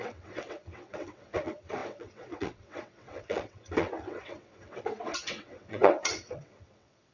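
Hoover front-loading washing machine tumbling a wet load: rhythmic sloshing and soft thuds as the clothes drop in the drum, roughly two to three a second, with a sharper knock near the end. The drum then stops and the sound dies away.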